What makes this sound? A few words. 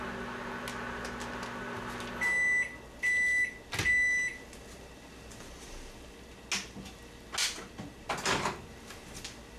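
microwave oven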